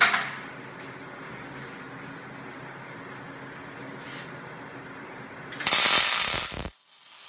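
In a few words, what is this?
welder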